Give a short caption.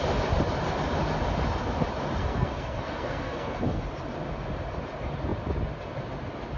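Freight train of covered hopper cars rolling past.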